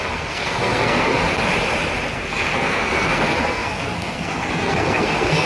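Sea waves washing in over shore rocks, swelling twice, with wind buffeting the microphone.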